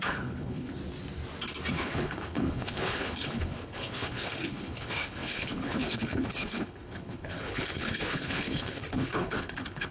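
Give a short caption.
Metal clicks, clinks and knocks of a socket wrench and brake parts as a front brake caliper is unbolted with a 13 mm socket and the old brake pads are pulled out. Some of the clicks come in quick runs.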